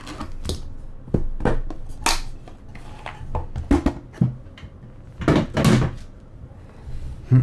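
Utility knife slitting the paper seal on a card box, then scattered clicks and knocks as the box lid is lifted off and the box is handled on a desk mat; the loudest knock comes about five and a half seconds in.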